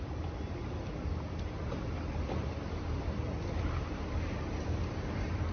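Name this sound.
censor bleep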